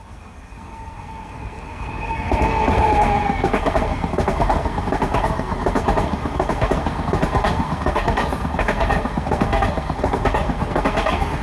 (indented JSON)
{
  "title": "楊梅區民富路三段, Taoyuan City - Next to the railroad tracks",
  "date": "2017-08-11 18:44:00",
  "description": "Next to the railroad tracks, Traffic sound, Cicadas, The train passes by, Zoom H2n MS+XY",
  "latitude": "24.93",
  "longitude": "121.10",
  "altitude": "128",
  "timezone": "Asia/Taipei"
}